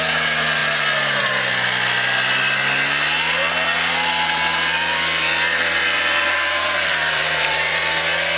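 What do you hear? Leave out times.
ATV engine running as the quad is ridden through snow. Its pitch rises and falls with the throttle.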